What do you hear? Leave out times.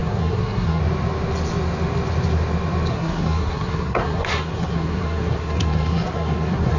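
Pot of fish soup simmering on a gas stove burner: a steady low rumble.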